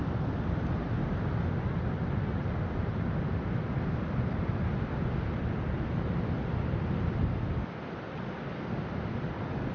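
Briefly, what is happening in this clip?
Wind buffeting the microphone over breaking surf on a beach, a steady rushing noise with a heavy low rumble.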